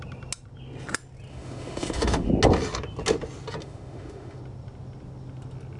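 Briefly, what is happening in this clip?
Hand caulk gun and flashing being handled while a bead of construction sealant is laid along the flashing's edge: two sharp clicks.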